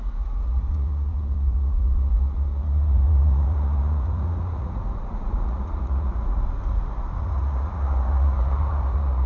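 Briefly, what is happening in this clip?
Road and engine noise inside a moving car, picked up by a dashcam: a quieter hum while waiting in traffic.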